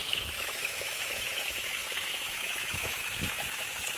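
Spring water trickling in thin streams off a rock ledge and splashing onto wet stones, a steady, even patter.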